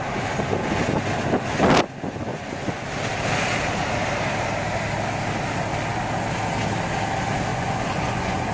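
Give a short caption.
Steady road and engine noise heard from inside a moving vehicle's cab.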